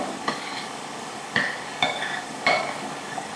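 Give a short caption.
Cutlery tapping and clinking against a plate while eating: about ten light, unevenly spaced clinks, some with a short ring.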